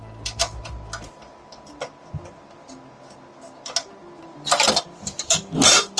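Metal clicks and clatter of ultrasonic flow-meter precision mounting frames and spacer bar being handled on a workbench: a few light scattered clicks, then a burst of rattling about four and a half seconds in with one loud knock about five and a half seconds in.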